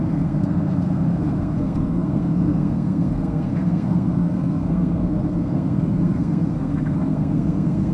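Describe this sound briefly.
Steady in-flight cabin noise of a Boeing 737-800: the low, even roar of its CFM56-7B turbofan engines and the airflow over the fuselage.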